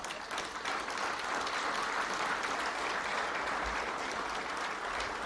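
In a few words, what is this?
audience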